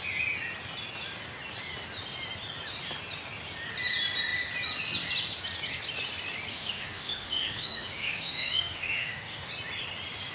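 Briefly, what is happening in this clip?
A chorus of birds chirping and singing, many quick high calls overlapping without a break.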